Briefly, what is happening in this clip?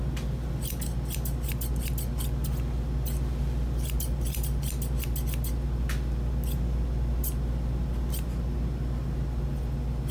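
Curved grooming shears snipping through a dog's fluffy coat in quick runs of crisp snips, with pauses between runs, over a steady low hum.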